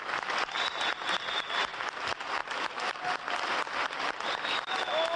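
Concert audience applauding in a fast, even beat of many hands clapping together, with a held high tone joining in near the end.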